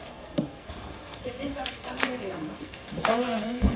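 Indistinct voices talking, with light crinkling and short knocks as an item is unwrapped from tissue paper and handled in a cardboard box, and a low thump near the end.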